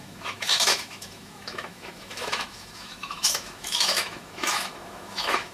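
A thick-cut potato crisp, about two to three millimetres thick, being bitten and chewed. The loudest crunch is the bite about a second in, followed by about six more crunches spaced under a second apart as it is chewed.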